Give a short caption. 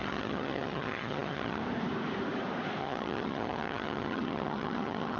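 Airbus A330-300's two Rolls-Royce Trent 700 turbofan engines running steadily at taxi power, a loud, even jet noise with a faint steady hum beneath it.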